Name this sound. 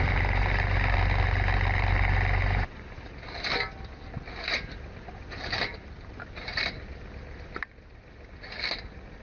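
firewood cutter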